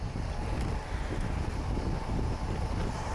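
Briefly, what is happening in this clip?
Wind rumbling steadily on a helmet-mounted camera's microphone while cycling, mixed with the noise of car traffic on the road alongside.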